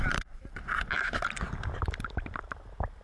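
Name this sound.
underwater water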